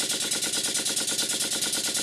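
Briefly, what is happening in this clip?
Stuart Models beam engine running fast on compressed air, giving a rapid, even clatter of knocks from its moving parts. The clunkiness is what the owner puts down to the valve in the valve chest needing adjustment after the rebuild.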